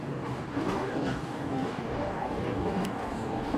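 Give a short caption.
Interior sound of a JR East E231 series suburban electric train with renewed traction equipment, running along the line. There is a steady hum from the traction equipment over the rumble of the car, with wheels clicking over rail joints.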